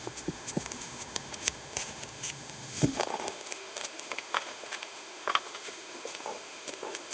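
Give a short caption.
Small plastic figure parts being handled.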